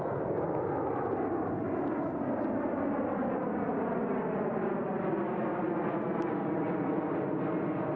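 Boeing 767-300ER's twin jet engines at take-off thrust: a loud, steady roar as the airliner passes low overhead in its climb, its tone sweeping slowly downward.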